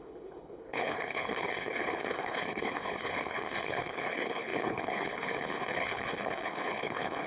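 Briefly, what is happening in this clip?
Harbor Freight Easy-Flux 125 flux-core wire welder's arc crackling steadily through one long, unbroken bead, joining a stainless V-band flange to aluminized steel exhaust pipe.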